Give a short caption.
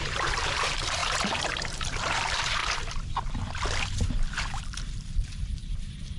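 Footsteps wading through shallow flood water among grass, with a splash and slosh at each step in an uneven rhythm.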